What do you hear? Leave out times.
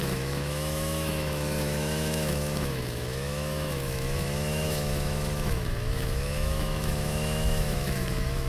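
Stihl FS 90R string trimmer's 4-MIX engine running at high revs, spinning .105 trimmer line through tall dry grass.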